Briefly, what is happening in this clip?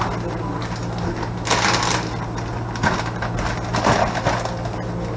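A plastic bag of fish pieces crinkling and rustling as it is handled and opened.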